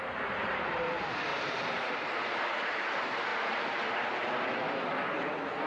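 Canadian Forces Snowbirds formation of CT-114 Tutor jets passing overhead: a steady, loud jet roar.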